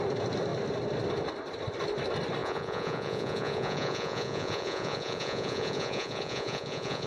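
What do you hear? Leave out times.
X2 roller coaster train being hauled up its chain lift hill, the lift chain rattling in a steady, fast clatter.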